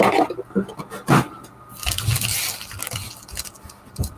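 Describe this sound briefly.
Foil card packs crinkling and clicking against one another and tapping down on a padded mat as they are pulled from a Panini Prizm baseball box and stacked. A couple of sharp knocks and a brief rustle follow as the cardboard box is handled.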